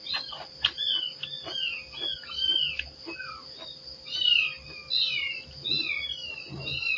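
A cat, likely a kitten, mewing over and over in short, high, falling mews, about two a second.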